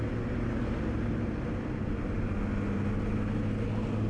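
Honda Beat scooter's single-cylinder engine running steadily while riding, with wind and road noise rushing over the microphone.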